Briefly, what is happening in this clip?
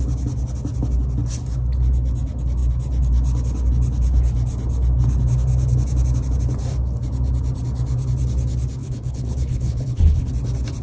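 Colored pencil scribbling on paper in quick back-and-forth shading strokes, filling in small drawings of grass.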